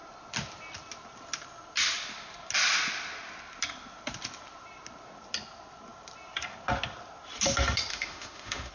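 Dry twigs and fallen branches cracking and snapping on the forest floor, with brief rustles of dry leaves. The strikes are sharp and separate: loud ones about two and three seconds in, and a close cluster near the end.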